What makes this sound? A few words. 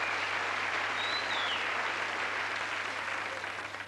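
audience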